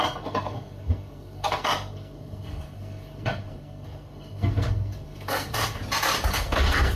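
Kitchen cupboard door knocking and crockery clattering as a bowl is taken from the shelves and set down: several separate knocks, then a busier clatter in the last few seconds, loudest near the end.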